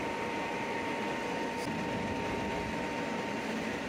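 Steady background hiss of room tone, with a faint steady hum that stops shortly before the end; the epoxy sculpting makes no sound that stands out.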